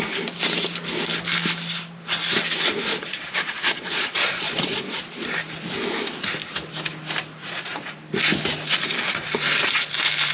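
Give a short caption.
Gloved hands rubbing and scraping a rubber sway bar bushing and its metal bracket into place on a car's rear sway bar, with scattered clicks and clinks of metal.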